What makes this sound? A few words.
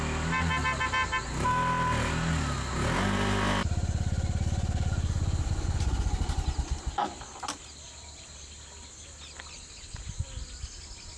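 traffic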